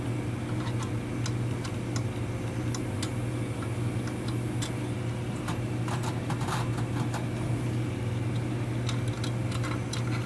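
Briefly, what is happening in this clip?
Light, irregular clicks and taps of brass clock wheels and arbors being handled and set into a brass movement plate, over a steady low hum.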